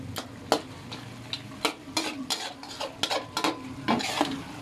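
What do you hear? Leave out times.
Chicken adobo frying in a thick sauce in an aluminium wok, sizzling steadily while a spatula stirs it, with irregular sharp clicks and scrapes of the utensil against the pan.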